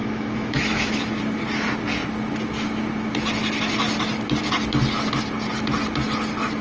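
A stylus nib scratching across the textured surface of a graphics tablet in short drawing strokes, faint, with light ticks where the pen touches down.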